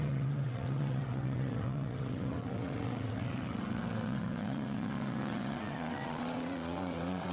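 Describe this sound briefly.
A mud-bog pickup truck's engine running at high revs as it churns through a mud pit, with a steady hiss of spinning tires and flung mud.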